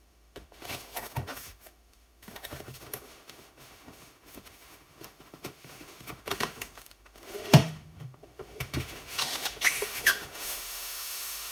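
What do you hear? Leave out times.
Cardboard box being opened and unpacked: irregular taps, clicks and rustling of cardboard flaps and wrapping paper.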